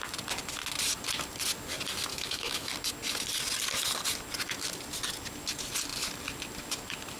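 A sheet of origami paper being folded and creased by hand: irregular crinkling and crackling, busiest about three and a half seconds in.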